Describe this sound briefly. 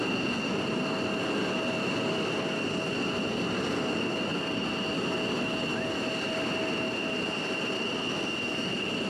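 F-16 fighter jet engine idling on the ramp: a steady high-pitched turbine whine over a rushing noise, with a lower hum that fades in and out.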